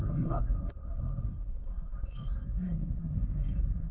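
Steady low road and engine rumble heard from inside a moving car's cabin. A short run of high chirps sounds a little after two seconds in.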